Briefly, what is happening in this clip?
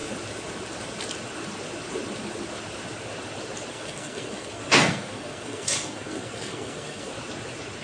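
A steady rushing background noise.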